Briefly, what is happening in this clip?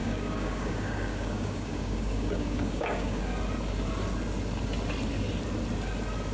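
Water in a metal pot on the stove boiling, bubbling steadily as it comes to a rolling boil. A few sharp clicks break through.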